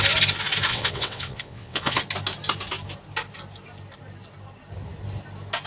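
Whole nutmeg being grated by hand over a steel bowl of marinating beef: a short scraping rasp that fades out about a second in, then a run of light, irregular clicks and taps.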